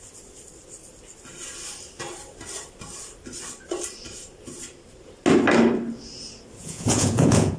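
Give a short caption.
Soft rustling of shredded kunafa pastry being spread and patted by hand in a round metal baking tray.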